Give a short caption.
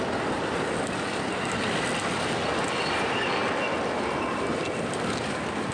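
Amtrak San Joaquin passenger train with bilevel coaches passing at speed: a steady loud rush of wheels on rail with clickety-clack, and thin high squeals from the wheels.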